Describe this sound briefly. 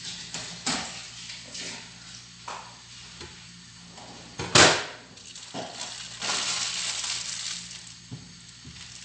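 Kitchen handling noises beside a pot of instant noodles on a gas burner: a few sharp knocks and clatters.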